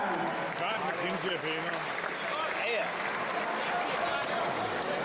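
Spectators at a jiu-jitsu match shouting and clapping, many voices overlapping over a steady clatter of applause.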